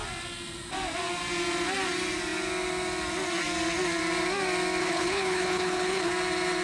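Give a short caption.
DJI Mini 2 SE quadcopter hovering close by, its propellers giving a steady buzzing whine.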